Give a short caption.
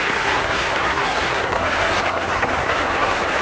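Steady rush of wind buffeting a head-mounted Google Glass microphone while riding a road bicycle at speed, mixed with road noise.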